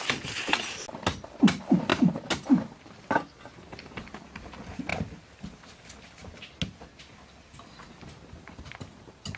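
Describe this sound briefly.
Rough scraping and rubbing on a dry earth wall as it is worked smooth.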